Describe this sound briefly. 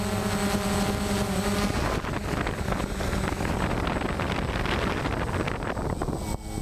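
Quadcopter drone's motors and propellers running with a steady hum, recorded from the drone itself.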